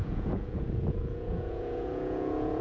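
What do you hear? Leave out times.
Car driving on a city street: steady low engine and road rumble with gusty wind noise on the microphone.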